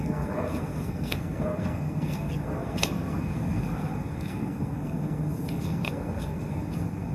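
Light, scattered clicks and rattles of a magnetic contactor's plastic housing and metal contact pieces being handled and fitted together, with a sharper click about three seconds in, over a steady low hum.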